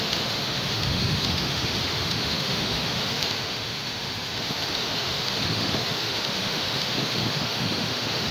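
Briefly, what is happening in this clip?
Heavy rain pouring down, a dense steady hiss of rain on hard surfaces.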